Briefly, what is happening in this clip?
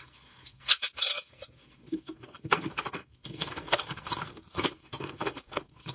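Irregular clicks, taps and short scrapes of metal shower-valve trim parts (the escutcheon plate and handle) being handled and pushed onto the valve stems by hand, over a faint steady low hum.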